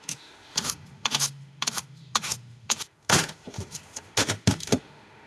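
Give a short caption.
Handling noises from hands working on a fridge door: irregular clicks, taps and knocks over scraping and rubbing.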